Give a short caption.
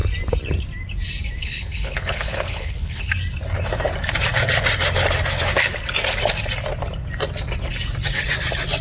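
Stiff plastic bristle brush scrubbing raw crab shells in a basin of water, in stretches of rapid rasping strokes broken by short pauses.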